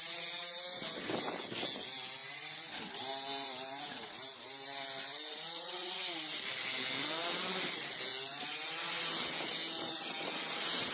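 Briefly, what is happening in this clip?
Petrol RC buggy's small two-stroke engine revving up and down again and again as the car drives, its pitch rising and falling in repeated sweeps.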